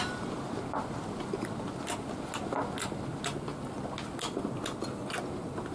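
Eating with wooden chopsticks from a bowl: irregular sharp clicks and taps of chopsticks and mouth, with chewing.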